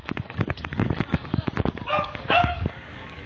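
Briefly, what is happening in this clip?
Wind rushing over a phone microphone carried on a moving bicycle, with many sharp knocks and rattles as the phone and bike bump along the road.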